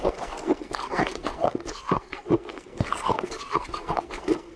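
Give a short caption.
Close-up crunching of crushed ice being chewed in the mouth.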